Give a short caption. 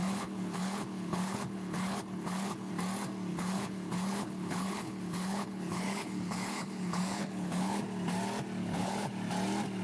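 Chevrolet 350 small-block V8 in a pickup held wide open against its rev limiter.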